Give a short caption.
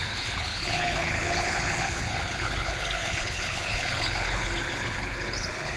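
Go-kart engine running hard, its pitch rising and falling as the kart accelerates down the straights and lifts for the corners.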